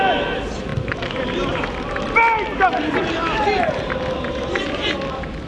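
Football stadium sound: voices shouting from the pitch or stands over steady crowd noise, with a few short knocks.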